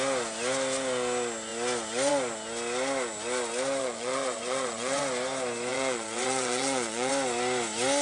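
RC aerobatic plane's motor and propeller held in a prop hang, its pitch rising and falling about twice a second as the throttle is worked to keep the plane hovering nose-up.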